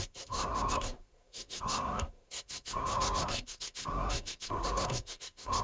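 Airbrush spraying in short trigger bursts, about seven in a row, each a hiss of air with a steady whistling tone.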